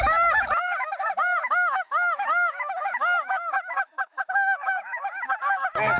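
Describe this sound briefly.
A large flock of snow geese calling overhead.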